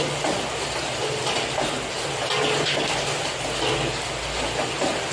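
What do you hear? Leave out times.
Rain: scattered raindrops pattering at irregular intervals over a faint steady hiss.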